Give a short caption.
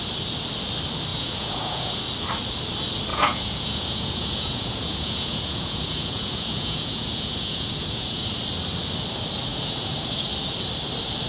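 Steady high-pitched drone of an insect chorus.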